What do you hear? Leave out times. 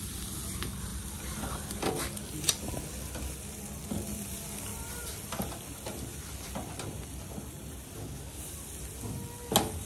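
Tandoori chicken pieces sizzling on a charcoal grill, a steady hiss with small crackles.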